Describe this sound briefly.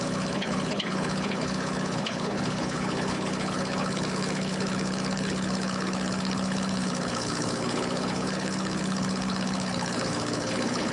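Case CK530 tractor's engine running steadily.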